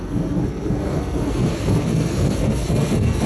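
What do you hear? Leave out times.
Automatic drive-through car wash heard from inside the car.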